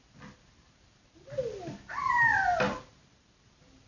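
A young child's voice: two high calls in quick succession, each falling in pitch, starting about one and a half seconds in, the second one longer and louder.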